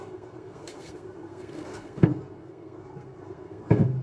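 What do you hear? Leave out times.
MIG welder arc crackling on a steel chassis rail: two sharp knocks.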